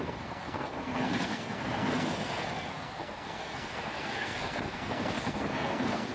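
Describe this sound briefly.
Indian Railways WAP-7 electric locomotive's horn.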